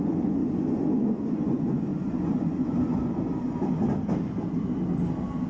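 Running noise of a Nishitetsu electric commuter train heard from inside the car at speed: a steady rumble of wheels on rails. Faint steady high tones join it in the second half.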